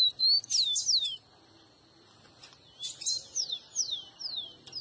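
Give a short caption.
Rufous-collared sparrows (tico-tico) singing: clusters of sharp, quick whistled notes that each slide downward, in phrases with short pauses between them.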